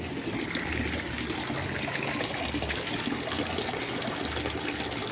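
Water steadily trickling and splashing into a small pond.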